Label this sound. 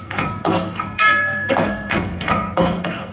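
pot stirring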